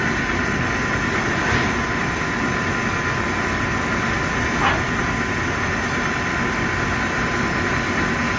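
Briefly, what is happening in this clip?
Traub TNL-26 CNC Swiss-type lathe running a hex-milling operation on the main spindle.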